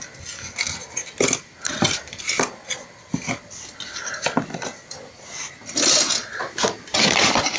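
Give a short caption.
Crinkling and rustling of packing paper, plastic bags and foam wrap being handled and pulled out of a cardboard box.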